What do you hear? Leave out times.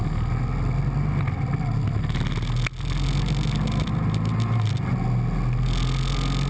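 Motorcycle engine running at low speed.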